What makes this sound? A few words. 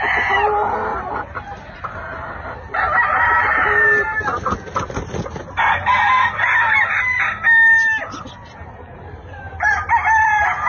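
rooster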